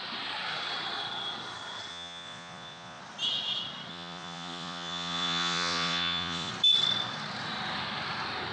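Outdoor road traffic noise, swelling as a vehicle passes about five and a half seconds in, with a few short high-pitched horn toots, the loudest one about six and a half seconds in.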